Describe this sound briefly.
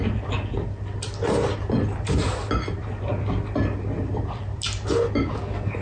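Eating by hand from a ceramic plate: fingers pressing and scraping rice and broth across the plate, with scattered small clicks and chewing.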